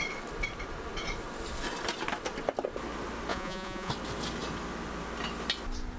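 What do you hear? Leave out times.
Scattered clinks and clatter of metal cooking utensils over a steady background hiss.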